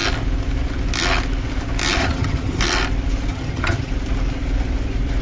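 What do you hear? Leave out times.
Small metal tools clinking and rattling as they are handled.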